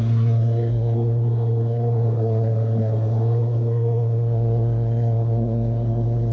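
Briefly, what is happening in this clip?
Outboard motor of a small aluminum jon boat running steadily at cruising speed, holding one even pitch, with a rush of water and wind past the hull.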